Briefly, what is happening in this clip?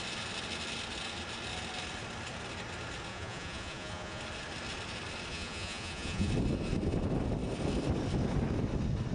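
Steady outdoor background noise with a high hiss.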